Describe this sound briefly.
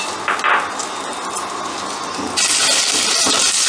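Chopped onion frying in oil in a stainless steel pot.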